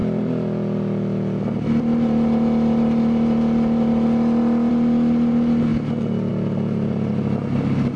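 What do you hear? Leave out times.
Royal Enfield Continental GT 650's 648 cc parallel-twin running through an aftermarket Diablo full exhaust while riding.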